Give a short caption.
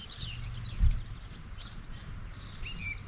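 Small birds chirping and singing in short calls and quick trills, over a steady low rumble.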